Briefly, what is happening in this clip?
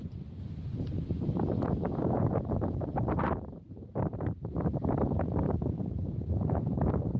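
Strong wind buffeting the microphone in gusts.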